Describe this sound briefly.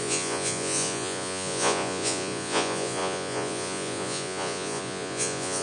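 A spatula scraping and knocking against a metal kadai as fried onion-and-spice masala is stirred, in irregular strokes over a steady frying hiss.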